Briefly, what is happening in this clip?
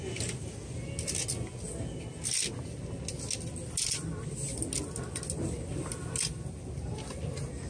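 Clothes hangers scraping and clicking along a metal clothing rail as shirts are pushed aside by hand, in about six short, irregular scrapes over a low background hum.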